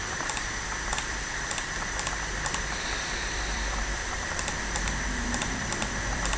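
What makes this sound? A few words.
computer mouse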